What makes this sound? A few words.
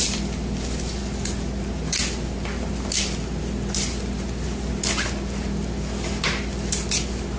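plant stalks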